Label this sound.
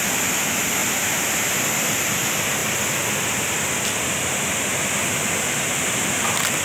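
waterfall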